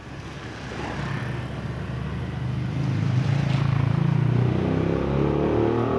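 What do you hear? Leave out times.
ATR-type twin turboprop airliner passing low overhead on approach to land.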